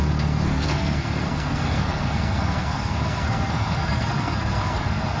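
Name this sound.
deep frying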